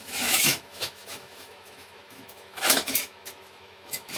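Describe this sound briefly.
Weld-mesh cage and steel wire being handled and worked with pliers: irregular sharp clicks, taps and clinks of metal.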